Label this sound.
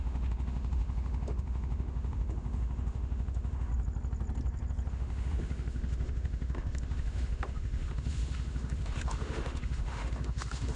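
boat engine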